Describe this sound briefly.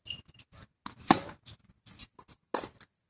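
Tennis rally on a hard court: sharp pops of a tennis ball struck by rackets.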